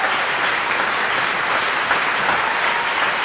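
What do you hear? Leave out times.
Concert-hall audience applauding steadily.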